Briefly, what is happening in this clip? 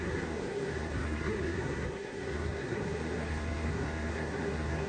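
Tow boat's engine running steadily at speed, a constant drone, with the rush of its churning wake behind the stern.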